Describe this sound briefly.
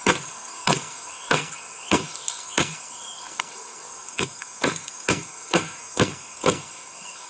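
Hatchet chopping a notch into a sapling lying on the ground.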